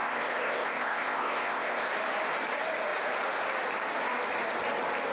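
Crowd applauding steadily, with some voices calling out among the clapping.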